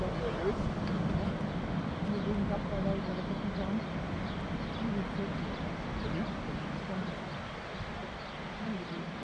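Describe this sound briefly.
Indistinct voices talking over steady outdoor background noise, with a brief dropout in the sound just after it begins.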